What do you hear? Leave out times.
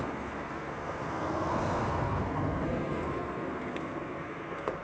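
Motor engine noise that swells and fades several times, as engines pass.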